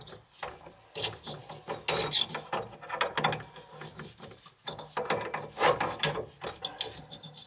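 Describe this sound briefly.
Irregular scraping, rubbing and clicking of hands working metal fittings under a bathroom sink, undoing the old faucet's connections.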